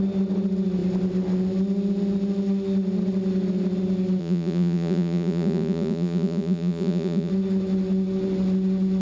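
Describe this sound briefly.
QAV540 quadcopter's electric motors and propellers humming steadily in flight, heard from its onboard camera. The low, even drone holds one pitch that wavers only slightly.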